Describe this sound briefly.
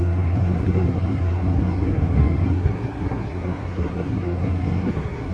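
Passenger train running along the line, heard from on board: a steady rolling rumble.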